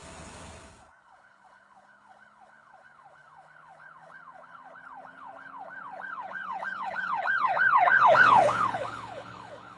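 Emergency vehicle siren in a fast yelp, about three sweeps a second, growing steadily louder to a peak near the end and then fading as the vehicle passes.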